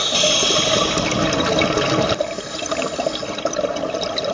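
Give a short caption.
Scuba diver breathing through a regulator underwater.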